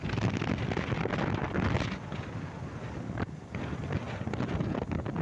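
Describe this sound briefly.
Wind buffeting the microphone of a moving bike.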